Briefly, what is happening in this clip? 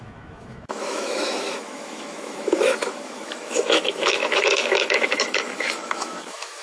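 Small hard plastic toy pieces clicking, rattling and scraping against each other and the table.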